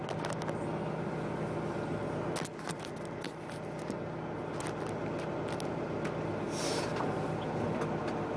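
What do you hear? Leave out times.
Rough terrain forklift's engine running steadily, heard from inside the cab.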